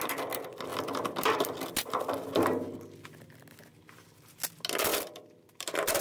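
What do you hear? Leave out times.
Scattered clicks, knocks and rattles of hand tools and hard plastic parts being handled while the drain pump and its hose are taken off the underside of a GE top-load washer. There is no steady tool run, only short separate handling sounds.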